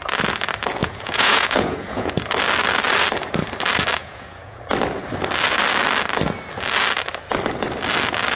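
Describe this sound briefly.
Aerial fireworks display.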